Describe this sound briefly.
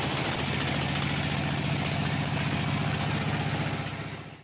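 Band sawmill cutting lengthwise through a large teak log: a steady, loud run of the blade rasping through the wood over the constant hum of the saw's drive.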